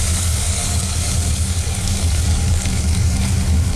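Puréed ají sauce poured into a hot pot of sautéing onion and garlic, the sizzle easing off after the first second or so as the liquid covers the pan. A steady low rumble of kitchen equipment runs underneath and is the loudest sound.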